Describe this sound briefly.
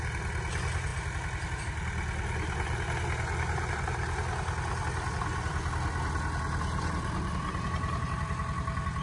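Komatsu D20P bulldozer's diesel engine running steadily, a continuous low engine sound.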